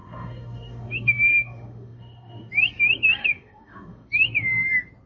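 Indian ringneck parakeet whistling: a rising note held for about half a second, then a quick run of three or four up-and-down notes, then a rising note that falls away into a held tone. A steady low hum runs underneath.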